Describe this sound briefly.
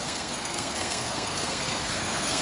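Heavy rain pouring down in a dense, steady hiss, heard from indoors through window panes and swelling and easing in intensity.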